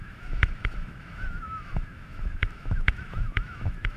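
Horse galloping on grass, heard from the saddle: repeated dull hoofbeat thuds in the gallop's rhythm, with sharp clicks among them and wind buffeting the microphone.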